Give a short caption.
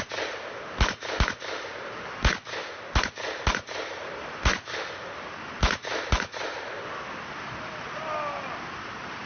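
Gunfire from a competitor shooting a 3-gun stage: a fast string of about eleven shots, most likely from a semi-automatic shotgun.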